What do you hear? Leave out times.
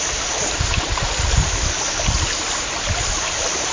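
Shallow stream flowing over rocks, a steady trickling wash of water.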